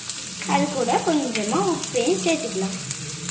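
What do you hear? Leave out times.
Chopped onions sizzling and crackling in hot oil in a miniature pan, stirred, with a steady hiss throughout.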